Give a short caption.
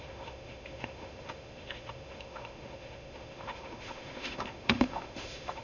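A bite into a slice of meat lovers pizza with one sharp crunch of the crust.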